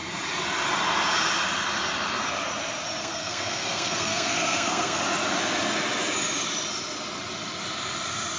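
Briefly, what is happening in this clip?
Small jet turbine of a radio-controlled Lockheed F-104 Starfighter scale model running while it taxies, with a high whine that rises and falls as the throttle changes.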